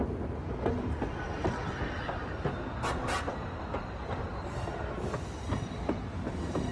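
Class 01.10 steam locomotive rolling slowly on rails: a steady rumble from the wheels and running gear, broken by irregular clanks and knocks about once a second. Near the end a steady hum takes over.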